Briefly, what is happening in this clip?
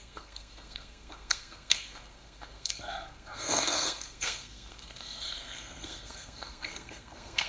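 Close-up mouth sounds of eating shellfish: wet chewing, lip smacks and scattered short clicks.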